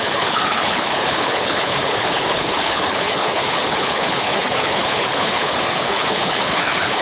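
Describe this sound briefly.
Heavy rain falling steadily on a paved walkway, mixed with the rush of a fast, swollen river.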